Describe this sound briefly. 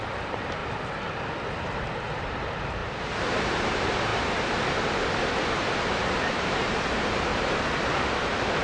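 Steady rushing of a large waterfall, Skógafoss, falling onto a gravel plain.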